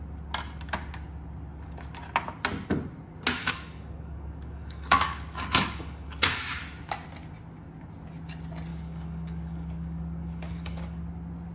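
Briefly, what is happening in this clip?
Black ABS plastic foldable laptop stand being tilted and folded by hand: a long run of sharp, irregular plastic clicks and knocks from its hinged plate and angle notches. Behind it is a steady low hum.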